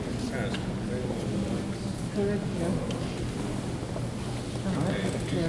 Royal Academy of Arts, Burlington House, Piccadilly, Mayfair, London, UK - Charles I: King and Collector Exhibition, Royal Academy of Arts.
Recorded walking through the Royal Academy Charles I: King and Collector exhibition.
Recorded on a Zoom H2n